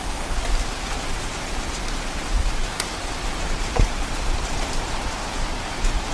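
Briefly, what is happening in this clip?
Steady hiss like heavy rain, with a gusting low rumble underneath: wind buffeting the microphone outdoors.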